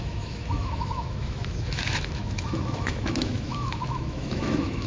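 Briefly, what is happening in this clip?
Birds calling.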